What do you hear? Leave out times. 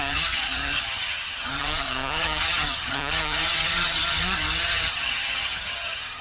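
Dirt bike engine revving hard under way, its pitch climbing and dropping again and again with throttle and gear changes.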